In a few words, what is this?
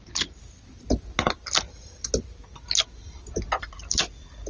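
slime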